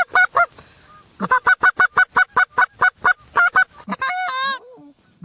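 Goose call blown by a hunter: quick, evenly spaced clucks at about five a second, then one longer wavering note, then a few more short clucks near the end, made to draw circling geese in.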